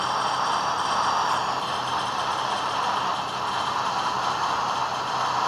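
A circuit board played as a noise instrument, giving a steady, grainy noise in the middle range with faint thin high tones over it.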